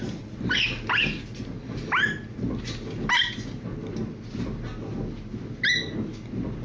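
African grey parrot giving a run of short, sharp calls, about seven in all, several of them falling quickly in pitch.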